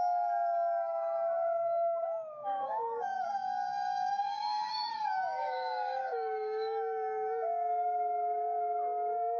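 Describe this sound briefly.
Several dogs howling together: long, drawn-out howls at different pitches overlap and hold, sliding up and down a little.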